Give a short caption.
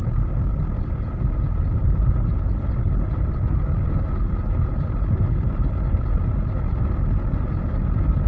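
Car driving at highway speed: a steady low rumble of road and engine noise.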